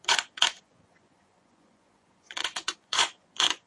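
Scattered clicks at a computer's mouse and keyboard: two quick clicks at the start, a short run of clicks about two and a half seconds in, then two more.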